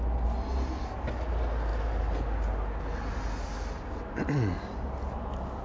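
Wet Satanite refractory mortar being smeared by hand over a soft fire brick, over a steady low rumble. About four seconds in, a short loud sound falls sharply in pitch.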